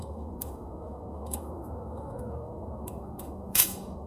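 A few short, sharp clicks and clacks of a rifle being handled as the shooter settles in behind it, the loudest a single clack near the end, over steady low background noise.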